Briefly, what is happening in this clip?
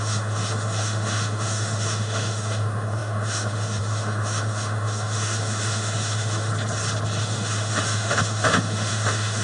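Butane micro torch flame hissing steadily while heating a fine silver wire ring to fuse its join.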